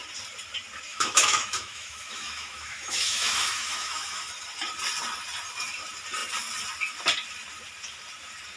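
Wooden spatula stirring and tossing fried potato wedges in a steel kadhai: scraping with scattered knocks against the pan, the loudest about a second in and another near the end.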